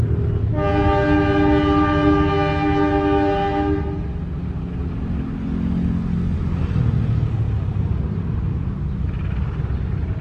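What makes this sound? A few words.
train horn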